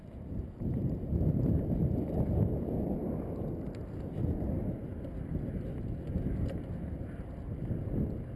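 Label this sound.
wind noise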